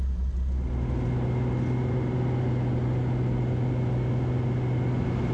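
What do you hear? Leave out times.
Floatplane's piston engine and propeller heard from inside the cabin, running steadily at low power.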